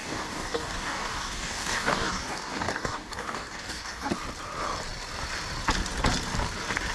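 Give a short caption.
Mountain bike riding over a rocky trail section: tyres, frame and drivetrain rattling and knocking as it bounces over rocks, with many short clatters over a steady low rumble.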